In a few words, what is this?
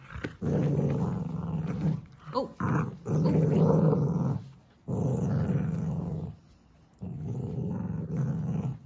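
dog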